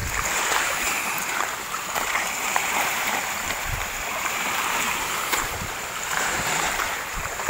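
Wind gusting on the microphone over a steady wash of small waves on the shore, with footsteps on the sandy path.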